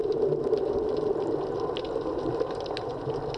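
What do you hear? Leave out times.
Underwater sound picked up by a camera.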